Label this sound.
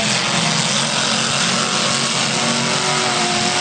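car engine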